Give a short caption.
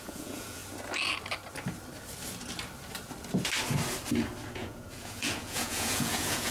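Siamese-type kitten purring and moving about.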